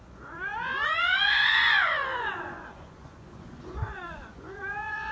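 Lynx yowling: one long drawn-out call that rises and then falls in pitch, a short call, and a second call near the end that holds a steady pitch.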